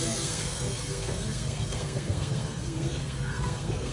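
Steady rushing noise of a commercial wok station: gas wok burners and the extractor hood running, with a low hum underneath.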